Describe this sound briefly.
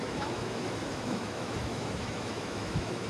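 A steady rushing background noise with a few faint clicks.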